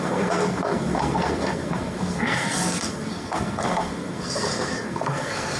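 A Big Shot die-cutting machine being brought out and set in place on a wooden craft table: a scattering of light knocks and clicks, with two short scraping slides, one a little over one and a half seconds in and one about four seconds in.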